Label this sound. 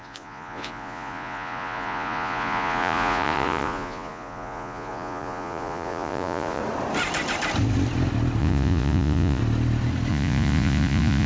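motorcycle exhaust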